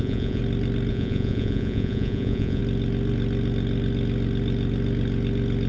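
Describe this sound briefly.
Exhaust of a BMW 330i's N52B30 3.0-litre straight-six, fitted with a BMW Performance rear silencer and a gutted, straight-piped middle silencer, idling steadily during cold-start warm-up while the idle speed is still being regulated down.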